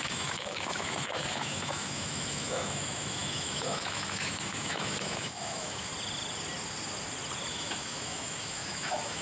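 Steady high-pitched chorus of insects. In the first half there are scattered light clicks and rustles.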